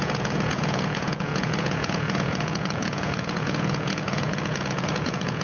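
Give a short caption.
Junior dragster's single-cylinder engine running steadily, with a loud, even rattle of rapid exhaust pulses and no revving.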